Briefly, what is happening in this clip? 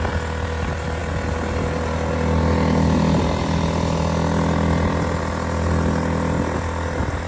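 Motorcycle engine running steadily as the bike rides along a road, with heavy wind rumble on the microphone.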